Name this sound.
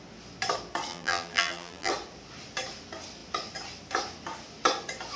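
spoon and pot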